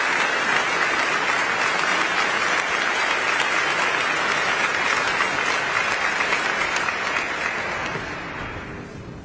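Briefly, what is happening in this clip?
Concert hall audience applauding steadily.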